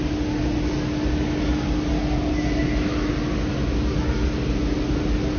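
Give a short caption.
Steady background hum inside a large store, with a constant low-pitched tone held unbroken over an even hiss, typical of air-conditioning or ventilation.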